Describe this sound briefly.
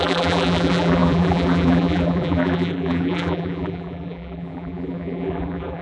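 F-35B Lightning II's single F135 turbofan jet engine as the jet flies a display pass overhead.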